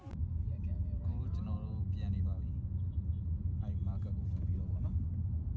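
Steady low rumble inside a car's cabin, the engine and road noise of a car, starting suddenly under half a second in after a moment of voices. Faint voices are heard over the rumble.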